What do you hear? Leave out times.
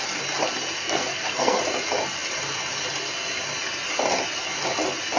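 Electric hand mixer running steadily, its twin beaters whisking eggs and sugar in a metal bowl, with an irregular rattle throughout. This is the beating stage that goes on until the mixture turns pale.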